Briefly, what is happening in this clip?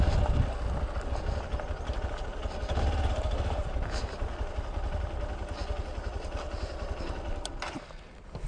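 Hero XPulse motorcycle's single-cylinder engine running at low revs, with wind rumbling on the microphone.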